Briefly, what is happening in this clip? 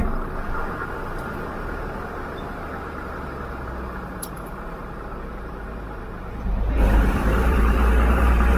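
Diesel engines of heavy farm machinery running: a steady drone with a slowly falling tone and a few sharp clicks and knocks.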